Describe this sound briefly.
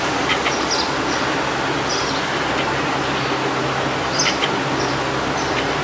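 Hot oil sizzling in a kadhai as pumpkin and rice-flour vade deep-fry: a steady hiss with scattered crackles and spits.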